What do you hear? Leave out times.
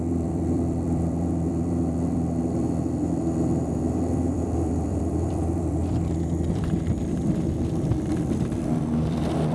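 Cabin sound of an Antonov An-24RV's two turboprop engines and propellers droning as the airliner rolls along an unpaved grass runway, with rumble from the rough ground.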